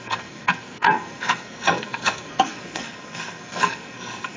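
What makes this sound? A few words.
spatula stirring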